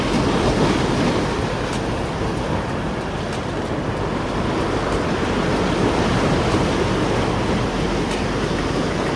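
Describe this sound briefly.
Sea waves washing against a rocky shore.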